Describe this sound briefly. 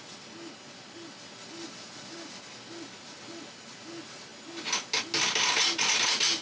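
Small hard parts clicking and rattling as hands handle the resin vat's thumb screws and knobs.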